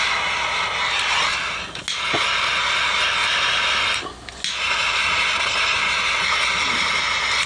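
Steady airy hiss of a heat tool shrinking heat-shrink tubing over a crimped wire connector. It cuts out three times for a moment, and each short gap ends in a sharp click as it starts again.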